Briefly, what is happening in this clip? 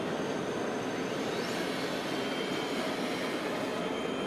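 1:8 scale radio-controlled Caterpillar 988F wheel loader model working a dirt pile. Its motors whine in high thin tones that rise and fall in pitch, over a steady din of hall noise.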